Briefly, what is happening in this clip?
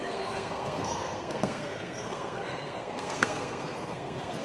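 Busy indoor sports-hall ambience: a steady hum of voices with a few sharp pops of pickleball paddles striking balls on neighbouring courts.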